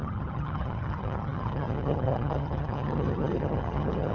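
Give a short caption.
Water rushing and splashing along an Amusement Logic Hidrotubo fibreglass body slide as a rider slides down it feet-first, a steady noisy rush with wind noise on the microphone.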